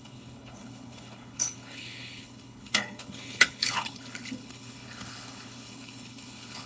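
A few clinks and knocks of a ladle against a pot and a ceramic bowl, including a short ringing clink about two and a half seconds in and a sharp click soon after, over a steady low hum.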